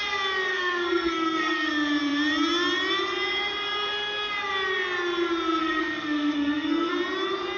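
A siren wailing, its pitch slowly rising and falling in a cycle of about four seconds.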